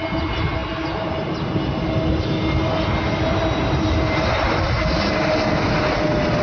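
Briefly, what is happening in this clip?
Jet airliner on landing approach with its gear down, its engine noise a steady rushing hum with a faint held whine, growing gradually louder as it flies closer.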